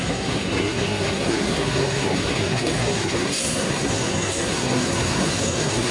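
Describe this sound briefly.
Freight train's tank cars rolling past close by: steady noise of steel wheels on rail with clickety-clack over the joints and thin high wheel squeal that comes and goes.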